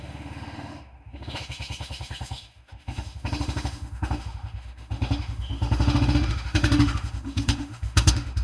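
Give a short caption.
Old Royal Enfield Bullet's single-cylinder engine thumping with its dug-dug exhaust beat through a long Punjabi-style bent-pipe silencer as the motorcycle approaches. It starts faint and grows steadily louder.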